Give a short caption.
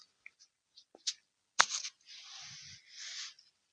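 Dry olive sprigs rustling as they are laid by hand on a tray of olives, in short crisp patches.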